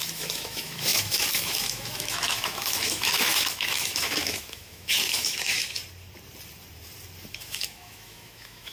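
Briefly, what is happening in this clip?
A clear plastic polybag around a shirt crinkling and rustling as hands handle and open it.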